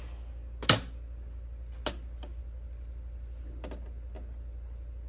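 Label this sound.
knocks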